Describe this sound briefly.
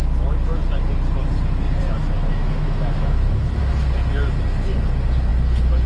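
Steady low drone of a large fishing boat's engines running at sea, with faint voices in the background.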